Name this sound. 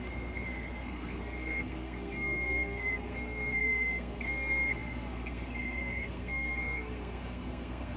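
scissor lift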